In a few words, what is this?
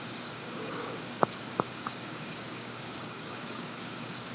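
cricket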